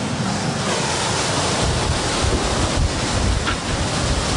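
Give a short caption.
Severe storm wind blowing hard through trees, with gusts buffeting the microphone.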